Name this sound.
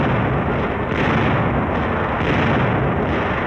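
anti-aircraft gun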